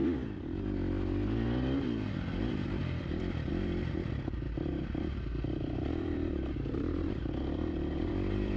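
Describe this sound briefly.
2023 Husqvarna 350 FX's single-cylinder four-stroke engine running under load as the dirt bike is ridden over a rough trail, its revs rising and falling with the throttle.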